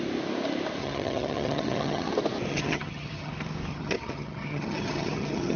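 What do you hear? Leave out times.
Skateboard wheels rolling on concrete and paving, with several sharp clacks of the board popping and landing on tricks.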